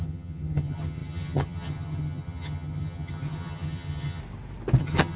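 Steady low hum inside a parked vehicle's cabin with a few light handling clicks, then two sharp clicks about five seconds in as the car door is unlatched and opened.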